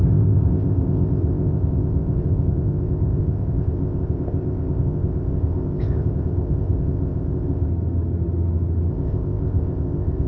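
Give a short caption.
Steady drone of a Dash 8-400's turboprop engines and propellers inside the cabin next to the wing, on final approach with the landing gear down. A strong low hum carries several steady higher tones above it.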